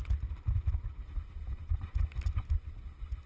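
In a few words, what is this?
wind noise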